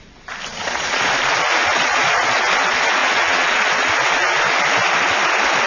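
Audience applauding: the clapping breaks out about half a second in, swells quickly and then holds steady and loud.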